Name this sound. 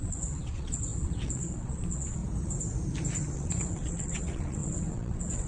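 bird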